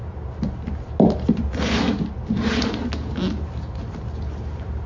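A sharp knock about a second in, then soft scuffling and rustling as a Maltese dog noses at upturned cups on a floor, searching under them for a hidden treat.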